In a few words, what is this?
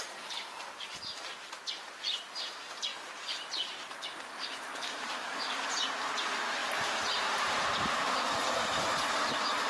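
footsteps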